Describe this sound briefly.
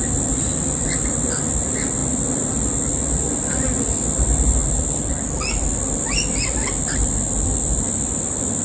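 Insects droning in a steady high-pitched chorus.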